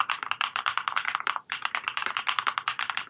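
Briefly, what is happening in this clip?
Fast, continuous typing on a Prophet custom 60% mechanical keyboard with ThicThock Konpeitou linear switches, lubed with Krytox 205g0 and filmed, on a nylon plate. A dense stream of keystroke clacks, broken by a few brief pauses.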